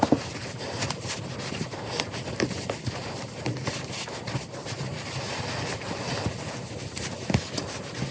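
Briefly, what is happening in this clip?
Soft rustling and scattered light taps of hands working giant chunky yarn, pulling loops through by hand for back-loop crochet stitches.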